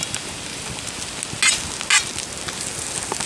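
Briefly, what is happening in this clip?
Sliced sausage and mushrooms frying in butter in a thin titanium pan over a campfire. A metal spoon clinks sharply against the pan now and then.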